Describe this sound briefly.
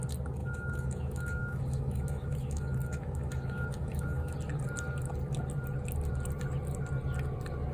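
A garbage truck's backup alarm beeps at a steady, even pace over the low hum of the truck's engine. Close by, a cat chews wet food, making faint wet clicking sounds.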